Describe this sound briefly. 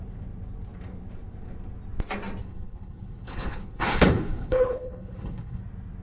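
Metal clanks and rattles of a gooseneck trailer hitch and its safety chains being unhooked from a pickup. Several short bangs.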